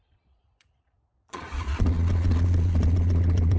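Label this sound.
motorcycle engine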